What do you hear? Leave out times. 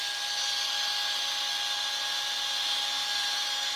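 Electric drill with a small bit drilling a hole in a battery adapter casing.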